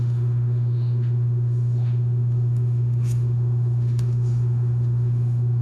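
A steady low hum that does not change, with a few faint short clicks over it.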